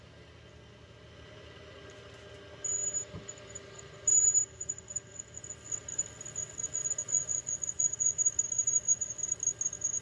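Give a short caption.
5 mm twist drill squealing as it cuts through a lubricated mild steel bar in a mini mill.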